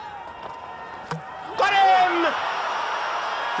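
Cricket ground crowd noise, then a single sharp knock of the ball hitting the stumps, and a second later the crowd erupts in cheers while players shout in celebration of the wicket.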